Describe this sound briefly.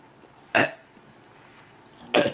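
A man gagging in his throat as he forces himself to swallow a bite of cold Chinese-style sausage he finds revolting.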